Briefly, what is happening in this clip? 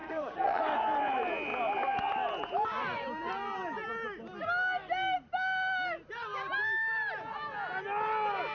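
Sideline spectators shouting and cheering during a football play, several voices overlapping.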